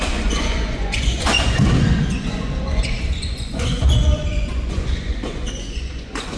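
Badminton doubles rally: a string of sharp racket strikes on the shuttlecock, irregularly a second or so apart, mixed with players' footfalls on the court mat.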